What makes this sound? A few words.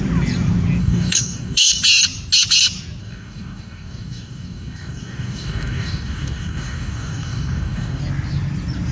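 francolin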